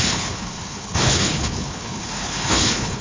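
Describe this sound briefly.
Steam locomotive.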